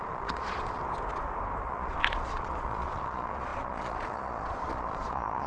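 Light footsteps on a dirt woodland path, with a few faint clicks over a steady outdoor background hiss.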